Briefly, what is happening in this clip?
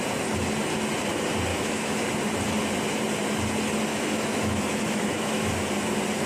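Minghung automatic veneer peeling line running: a steady machine hum with repeated low knocks as logs are peeled and the veneer sheet is carried along the conveyor.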